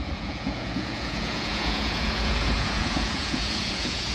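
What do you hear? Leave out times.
Koleje Dolnośląskie SA134 diesel railcar running past at close range.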